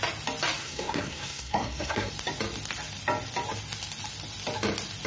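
Wooden spatula scraping and tapping irregularly against a non-stick kadai as chopped onion and crushed ginger-garlic are stirred, over a steady sizzle of frying in oil and ghee.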